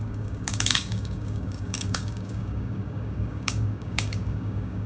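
Thin clear plastic screen-protector film crackling and clicking in the fingers as its backing layer is peeled off: a handful of short crinkles, the loudest about half a second in, over a steady low hum.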